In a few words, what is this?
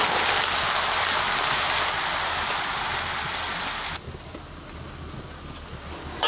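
sizzling oil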